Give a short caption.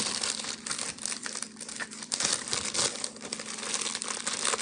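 Clear plastic packaging of a false-eyelash set crinkling and crackling as hands work at it to open it, loud and uneven.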